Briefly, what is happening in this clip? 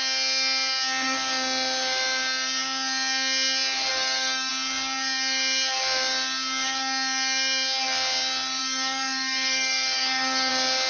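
Craftsman V20 cordless oscillating tool running with a sanding pad pressed against poplar wood: a steady whine with many overtones over the scratchy rasp of sanding.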